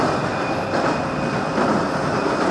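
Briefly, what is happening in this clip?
Ride noise inside a moving commuter train: wheels running on the rails with irregular clicks from the track.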